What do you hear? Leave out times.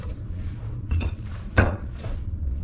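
Kitchen handling: a spatula stirring and scraping in a nonstick frying pan, with dishes and utensils clinking and knocking.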